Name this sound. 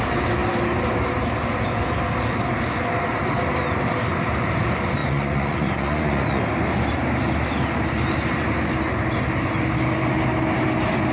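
truck traffic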